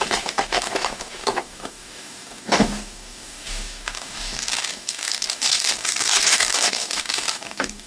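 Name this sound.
card pack wrapper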